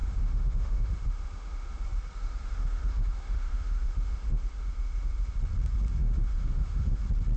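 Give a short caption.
Wind buffeting an outdoor microphone.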